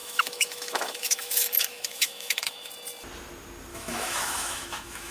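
A rapid scatter of sharp clicks and short squeaks, then a brief rustling scrape as a sheet of material is laid on the laser engraver's bed.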